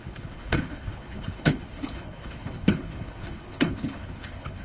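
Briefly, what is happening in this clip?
A 3D-printed plastic pendulum clock with a weight-driven anchor escapement ticking as it runs.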